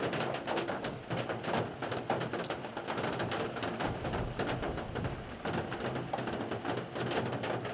Urban, Slovenia - rain on metal porch roof
Sv. Urban church, rain and wind, rain drops on metal porch roof
(PCM D-50)